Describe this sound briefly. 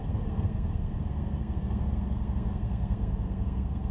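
Twin-turbo big-block Chevrolet V8 drag car idling, heard from inside the cabin.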